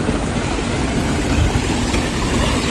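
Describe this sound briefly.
Water running and trickling in a small tiled fountain, a steady splashing hiss.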